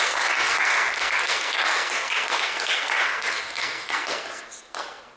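Audience applauding with many hand claps. The clapping thins out over the last couple of seconds and ends with one late clap about four and a half seconds in.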